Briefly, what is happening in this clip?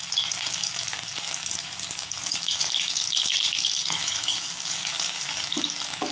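Katla fish-fat fritters frying in hot mustard oil in a kadai, sizzling and crackling.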